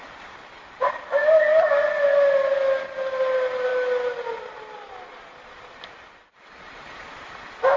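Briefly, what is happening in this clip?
Long howls that slowly fall in pitch, from a field recording that the uploader believes to be a dogman.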